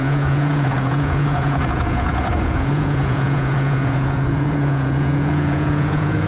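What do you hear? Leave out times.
Polaris Indy XC 850 snowmobile's 850 two-stroke twin engine running under way, its pitch falling and rising again several times as the throttle is eased off and opened back up.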